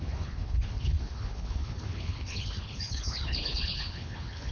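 A songbird sings a quick trill of repeated high notes from about two and a half seconds in, over a low, uneven rumble that has two dull thumps about a second in.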